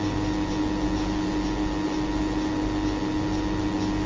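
Steady background hum with hiss, with a few fixed tones and no other event.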